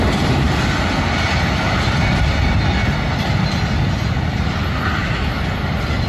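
Rumble of a freight train's cars rolling away down the track after the tail end clears the crossing, fading gradually.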